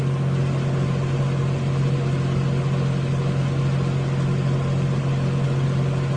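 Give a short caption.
Fishing boat engine idling, a steady low hum that holds the same speed throughout.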